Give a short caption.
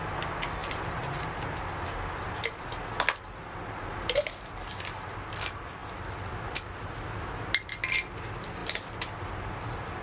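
Metal Plasti Dip cans and cardboard being handled, with scattered clicks and knocks, over steady background noise with a low hum.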